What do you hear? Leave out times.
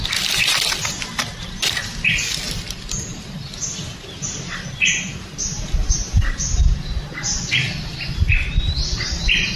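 Birds chirping over and over in short high calls.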